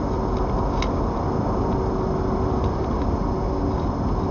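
Steady low background rumble and hiss with a faint constant hum, broken by a few faint ticks and clicks, the clearest about half a second in.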